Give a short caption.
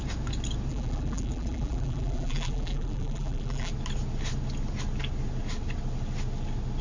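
Close-up chewing and biting of green grapes, with many small wet mouth clicks, inside a car.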